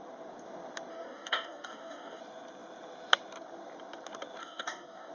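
A handful of soft, scattered clicks and small wet mouth sounds from a baby being spoon-fed puree, the sharpest click about halfway through, over a steady faint room hum.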